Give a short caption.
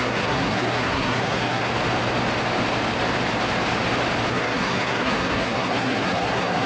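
Steady background hiss with a low, even hum underneath and nothing else standing out: the room tone of a small prayer hall picked up through the microphone during a silent bow.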